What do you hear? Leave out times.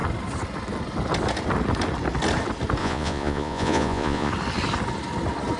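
Motorcycle engine running while riding, under wind rushing over the microphone.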